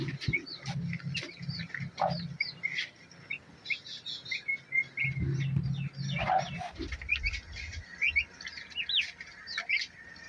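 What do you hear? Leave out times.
Newly hatched turkey poults peeping: faint, scattered short high chirps, with a few soft low rumbles in between.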